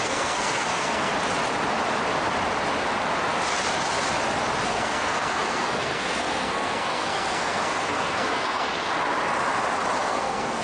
ул. Антикайнена, Петрозаводск, Респ. Карелия, Россия - At the Central Market public transport stop on Antikainen Street
At the "Central Market" public transport stop on Antikainen Street. You can hear cars driving on wet asphalt, people footsteps, some wind. It's a day. Warm winter.